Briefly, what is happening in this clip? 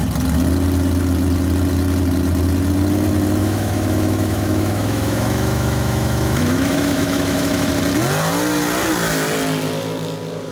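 Pickup truck engine at full throttle on a drag run, its pitch climbing and dropping back again and again as it shifts through the gears.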